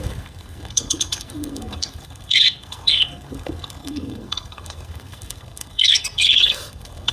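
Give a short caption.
A flock of budgerigars chattering and chirping while feeding.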